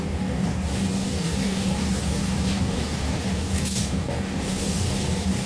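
A steady low hum, with a brief crinkle of aluminium foil about three and a half seconds in as fish fillets are laid on a foil-lined tray, and a small click just after.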